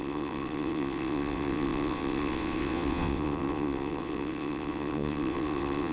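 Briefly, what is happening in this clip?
Dumore grinder motor, an old single-phase capacitor motor with a copper induction rotor, humming steadily as it runs on reduced current through a series current-limiting resistor.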